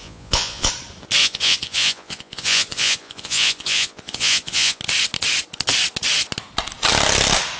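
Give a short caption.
Hand ratchet on the camshaft-carrier bolts of a BMW S55 cylinder head.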